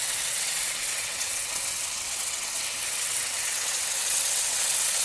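Beetroot chicken curry sizzling steadily in a pan on the stove.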